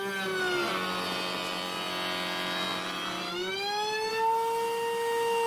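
Wood router in a router table running with a loud high whine. About half a second in its pitch drops and holds lower as the bit cuts a handle recess into a hive-box board, and about three seconds in it rises back to full speed as the cut ends.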